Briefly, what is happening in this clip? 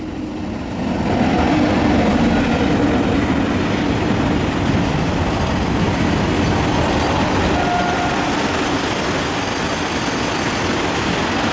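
Trains passing at speed: a steady rumble and rattle of wheels and coaches on the rails.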